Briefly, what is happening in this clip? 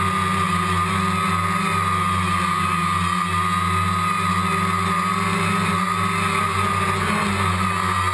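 DJI Phantom quadcopter's four motors and propellers in flight, a loud steady buzzing whine picked up by the GoPro mounted on the drone inside its waterproof housing. The pitch wavers slightly as the drone manoeuvres.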